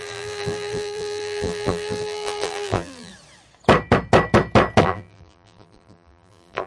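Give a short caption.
Electric blade coffee grinder running in four pulses, each spinning up to a steady high whine and winding down, with the beans ticking and rattling against the cup and lid. The grounds are being reground because they were too coarse for espresso.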